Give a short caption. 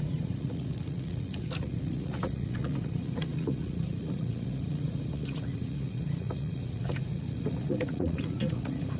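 Fishing rod and line being handled on a small outrigger boat: scattered light clicks and taps over a steady low rumble.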